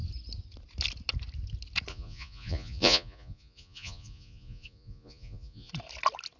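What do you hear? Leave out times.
A hand sloshing and splashing in shallow muddy water while pulling bivalves from a mud bank, with scattered sharp clicks and knocks as shells are handled.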